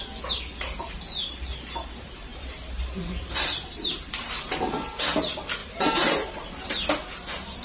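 Birds cheeping: short, high calls that fall in pitch, repeated at irregular intervals. A few sharp knocks from kitchen work come between them, the loudest about six seconds in.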